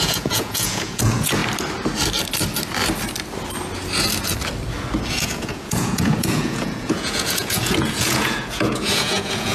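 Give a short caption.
Hand wood carving: chisels and gouges cutting into wood in many short, irregular scraping strokes, with sharp clicks of steel on wood.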